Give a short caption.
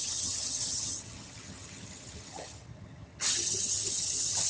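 Automatic cabinet-door spray-painting machine's spray gun hissing as it sprays the finish coat, switching on and off with each pass over the panel.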